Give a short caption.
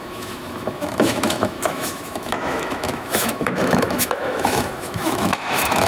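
Plastic trim cover rubbing and scraping against the car body as it is worked by hand, with several sharp clicks and knocks as its mounting pins are pushed toward their holes.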